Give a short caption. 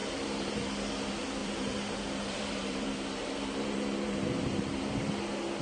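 Steady mechanical hum of a machine running, a constant drone with a few held tones.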